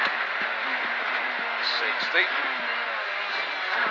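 Proton Satria S2000 rally car's 2-litre four-cylinder engine running hard, heard from inside the cabin over tyre and road noise, with several sharp knocks through the car.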